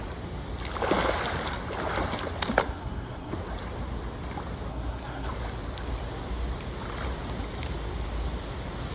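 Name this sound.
pool splash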